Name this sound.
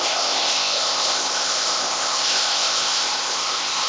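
model train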